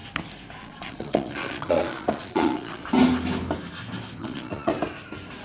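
Marker pen writing on a whiteboard: a run of short, irregular scratchy strokes with brief squeaks as a line of words is written.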